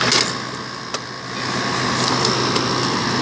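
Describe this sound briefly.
Window-type air conditioner running with its casing off, compressor humming and fan blowing steadily, after a recharge with R22 refrigerant that has it cooling again. The noise briefly drops.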